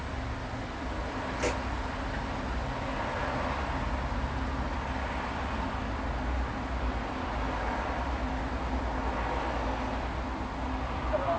McDonald's, Swaythling, Southampton, UK - 007 Drive Thru
7 January, 21:06